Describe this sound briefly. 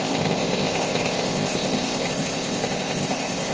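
Impact wrench hammering steadily on a ball joint press screw, forcing the lower ball joint of a 2017 Dodge Ram 1500 out of the steering knuckle.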